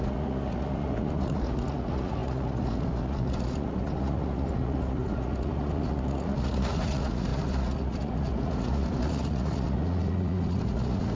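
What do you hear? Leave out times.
Car driving on a road: a steady engine drone with tyre and road noise. Its pitch steps up and down a few times as the speed changes, with occasional rattles.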